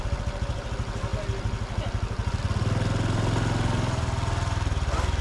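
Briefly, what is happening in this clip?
Honda Super Cub C125's single-cylinder four-stroke engine running under way. Its note rises and falls several times as the bike speeds up and eases off, with a few quieter spells.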